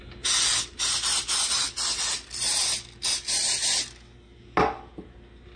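Olive oil sprayer spraying oil into a nonstick frying pan in about seven short hissing bursts over some three and a half seconds. A single sharp knock follows about five seconds in.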